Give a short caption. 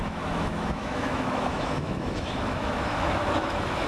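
Steady low outdoor rumble: wind buffeting the microphone mixed with distant engine noise.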